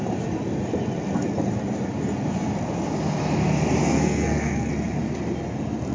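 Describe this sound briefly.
Pakistan Railways passenger coaches rolling past close by, wheels rumbling and clacking over the rails.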